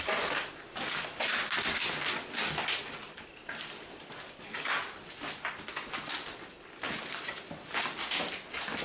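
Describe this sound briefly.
Footsteps of people walking over a floor littered with debris.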